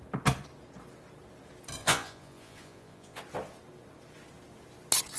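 Kitchen knife knocking and clicking against a plastic cutting board while bones are trimmed from fish fillets. There are four faint, short knocks spread over a few seconds, the last a quick double click.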